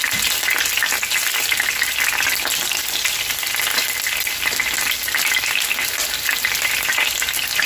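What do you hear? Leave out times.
Breaded pork schnitzels shallow-frying in oil in a pan: a steady sizzle made of many small crackling pops.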